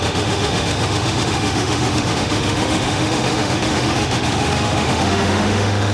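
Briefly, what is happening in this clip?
Supercharged nitro funny car V8 cackling at idle through open zoomie headers: a loud, rapid, steady chain of exhaust pulses.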